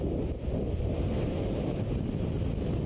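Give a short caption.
Wind rushing over a helmet-mounted camera microphone, with skis running on snow, during a ski jump at speed.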